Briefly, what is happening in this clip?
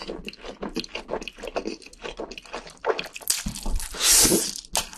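Close-miked ASMR eating sounds: spicy Buldak fire noodles slurped off chopsticks and chewed, with wet smacking and crunchy bites.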